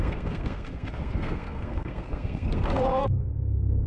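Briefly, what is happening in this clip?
Kellys Swag enduro mountain bike descending a dirt forest trail: tyre roar and rattling clicks over the ground, with wind on the camera microphone.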